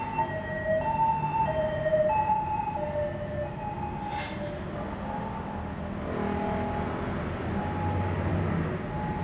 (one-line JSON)
{"title": "Sanmin District, Kaohsiung - In the street", "date": "2012-02-25 15:00:00", "description": "Traffic Noise, Restaurants are finishing cleaning, Sony ECM-MS907, Sony Hi-MD MZ-RH1", "latitude": "22.64", "longitude": "120.30", "altitude": "10", "timezone": "Asia/Taipei"}